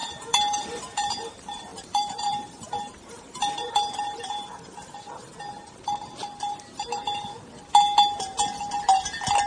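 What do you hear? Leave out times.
Bells on a grazing flock of sheep ringing and clanking, a steady ringing tone broken now and then for a moment, with many sharp clicks and clanks as the sheep move their heads.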